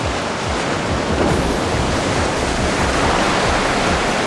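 Sea surf washing and breaking against the rocks below, a steady rush of wave noise.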